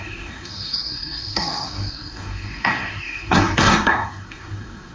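Wooden spatula stirring chicken in tomato sauce in a nonstick frying pan, knocking against the pan a few times about three to four seconds in. Under the first half sits a faint, steady high-pitched tone lasting about two seconds.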